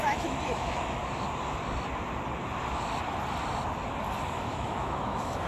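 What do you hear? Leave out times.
Steady low rumble of background road traffic.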